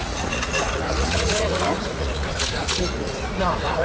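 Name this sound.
camera shutter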